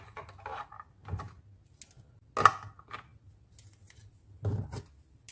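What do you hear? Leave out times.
Small hard plastic toy kitchen pieces (fork, spatula and spoons) clicking and clacking against each other and the plastic playset as they are handled and slotted into place.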